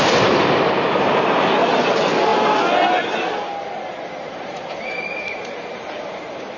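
Street-protest crowd noise with a single loud bang less than half a second in, over a dense din of voices. From about halfway the crowd noise is quieter and more distant, with the odd voice rising out of it.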